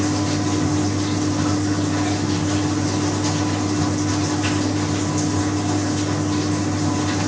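Baxi gas combination boiler running steadily, fired on hot-water demand: a constant hum with an even, water-like rushing noise that does not change.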